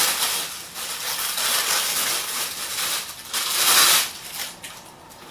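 Thin plastic packaging crinkling and rustling as it is handled and worked open. It comes in uneven bursts, loudest near the start and about three and a half seconds in, and is quieter near the end.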